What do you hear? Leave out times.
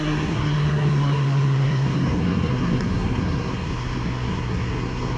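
KTM 1290 Super Duke R's V-twin engine heard from on board the bike.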